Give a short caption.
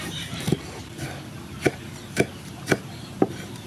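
Large cleaver-style kitchen knife chopping through red chili peppers onto a wooden cutting board.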